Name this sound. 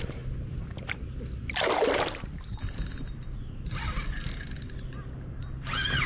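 fish splash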